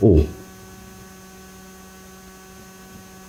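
A man's single spoken word, then a pause holding only a faint, steady electrical hum from the sound system.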